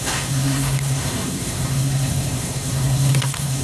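Steady low machinery hum, with one sharp click about a second in and two more near the end.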